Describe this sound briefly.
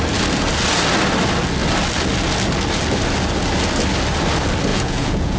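Heavy wind-driven rain pounding a moving car, heard from inside the cabin over steady road noise; the rush swells briefly a few times.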